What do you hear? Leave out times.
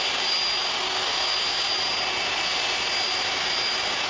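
Boeing 747's jet engines running steadily at low thrust as the airliner taxis, a constant rush with a faint high whine.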